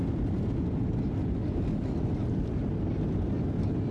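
Steady, loud rumble inside a jet airliner's cabin: engine noise and rushing air heard from a seat over the wing while the plane rolls along the runway.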